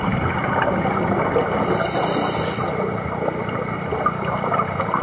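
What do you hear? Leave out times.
Scuba divers breathing through their regulators underwater.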